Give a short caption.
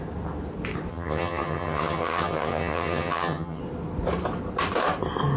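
Small plastic figure parts and a clear plastic blister tray being handled: a flurry of light clicks and rattles.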